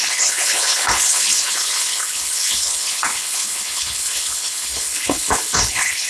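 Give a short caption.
Sliced tomato, onion and garlic sizzling in hot oil in a wok, with a spatula knocking against the pan now and then as it stirs.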